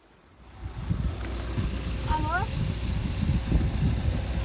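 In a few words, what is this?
wind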